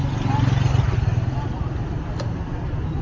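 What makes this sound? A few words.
motorcycle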